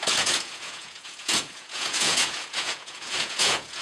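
Plastic packaging bag crinkling and rustling in irregular bursts as it is pulled open, with a sharper burst about one and a half seconds in.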